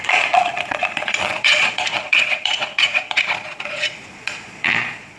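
Chopsticks scraping and tapping against a tin can of sweetened condensed milk as it is emptied into a plastic bowl: a rapid run of clicks and light knocks, with one louder knock about four and a half seconds in.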